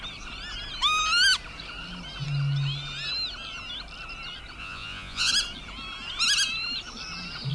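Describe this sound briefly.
A chorus of many marsh birds calling over one another.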